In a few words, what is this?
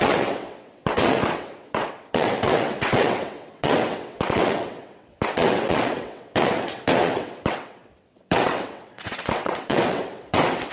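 firework cake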